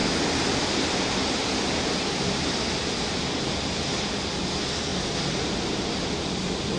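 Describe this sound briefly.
Steady rush of strong wind and rough, breaking sea in a storm at sea.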